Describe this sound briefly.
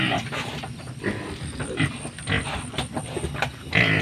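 Piglets grunting in short, irregular grunts as they root and forage together.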